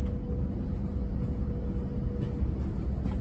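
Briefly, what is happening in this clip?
Shinkansen train slowing into a station.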